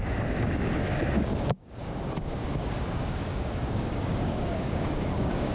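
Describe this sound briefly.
Loud, steady rush of a flooded waterfall and whitewater rapids heard from right on the water in a kayak, with wind buffeting the camera microphone.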